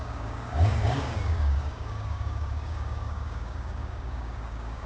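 Honda sportbike engine idling with one quick throttle blip about a second in, the revs rising and dropping back to a steady idle. The buyer judges the engine to be running normally.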